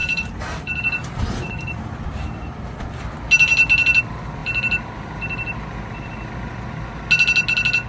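Smartphone alarm ringing: three clusters of rapid, high-pitched beeps about every four seconds, with fainter single beeps between them.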